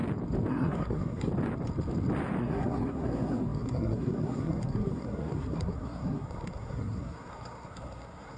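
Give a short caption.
Wind buffeting a handlebar-mounted GoPro Hero 2 on a moving bicycle, mixed with tyre and road rumble from the pavement.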